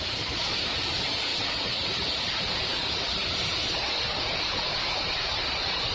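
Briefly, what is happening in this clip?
Belt conveyor running loaded with lumps of silica quartz.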